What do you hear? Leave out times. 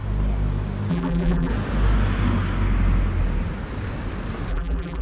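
A motor vehicle drives past on the street.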